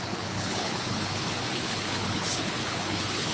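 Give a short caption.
Bhatura dough deep-frying in a pan of hot oil: a steady sizzle as the bread puffs up.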